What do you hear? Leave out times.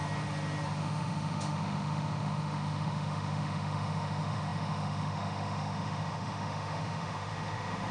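LG WD-80490S front-loading washing machine running mid-cycle: its drum motor hums steadily as the drum tumbles a wet, soapy load.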